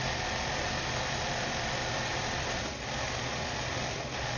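Industrial overlock machine (serger) running steadily as fabric is fed through it, overlocking the fabric edge with a continuous even whir.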